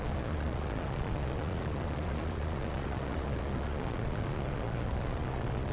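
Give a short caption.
Legal Eagle ultralight's engine running at low throttle with its propeller turning close to the microphone, mixed with wind noise. Very loud, overloading the recording.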